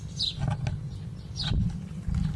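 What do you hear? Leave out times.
Great tits calling at a nest box: scattered chirps and sharp ticks.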